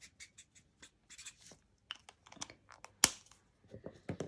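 Stampin' Blends alcohol marker nib scratching across cardstock in short colouring strokes. A sharp click comes about three seconds in and another knock near the end, as the marker is handled and put down.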